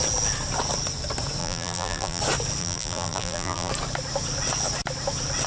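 Laces being pulled and tightened through the eyelets of OMP First Evo suede racing shoes: scattered small clicks and scratches at an irregular pace.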